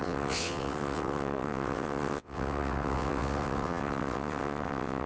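Steady airliner cabin noise inside the passenger cabin, with a constant low drone under it; it drops out for an instant about two seconds in, where the footage is cut.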